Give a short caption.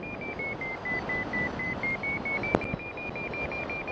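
A paragliding variometer sounds a continuous high tone. Its pitch drifts slowly up and down with the climb rate, over steady wind rush on the microphone. The unbroken tone is the sign of strong lift while the glider is being drawn up inside a cloud (cloud suck).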